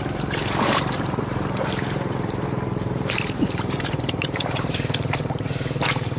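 Hands splashing and grabbing fish in shallow muddy floodwater, with a few short sharp splashes, the sharpest about three seconds in, over a steady low hum.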